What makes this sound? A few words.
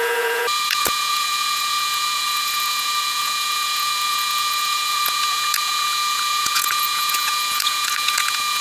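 dishes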